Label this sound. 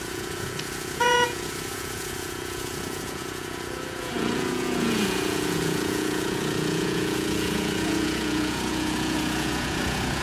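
rail cart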